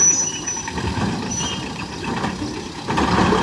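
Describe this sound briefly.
Small Tata mini truck driving over a railway level crossing and passing close by: engine running and tyres rumbling, growing louder as it nears.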